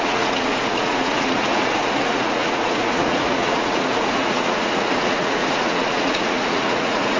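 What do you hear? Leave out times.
Heavy rain pouring steadily in a thunderstorm, a dense unbroken hiss of water.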